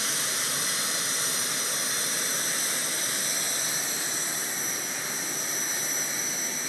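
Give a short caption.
BAE Hawk jet trainer's turbofan engine running at taxi power.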